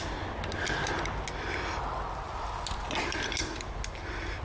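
Irregular metallic clicks and clinks of hand tools working a tight bolt loose.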